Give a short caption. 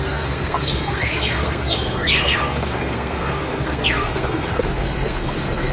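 Water pouring and trickling steadily from a small pump's clear plastic tube onto toy tractor models, over a steady faint high whine. Birds chirp in two short spells of quick falling calls.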